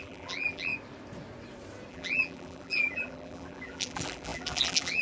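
Caged European goldfinches giving short, high chirping calls, scattered irregularly, with a few faint knocks in the second half.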